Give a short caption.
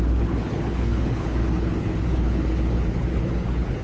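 Steady drone of a large diesel truck engine running, a low rumble with a steady hum above it.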